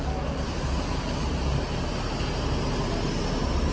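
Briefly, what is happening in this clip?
Large diesel coach engine idling close by.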